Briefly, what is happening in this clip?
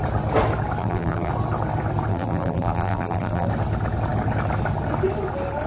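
Thin tamarind-based cowpea curry boiling in an unglazed clay pot: a steady bubbling over a low rumble.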